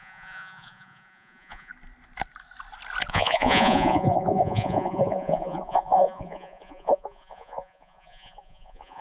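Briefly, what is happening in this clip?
Lake water splashing and gurgling against a GoPro's housing as it dips underwater and comes up through the surface.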